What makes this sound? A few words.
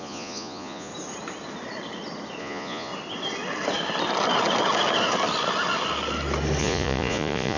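RC crawler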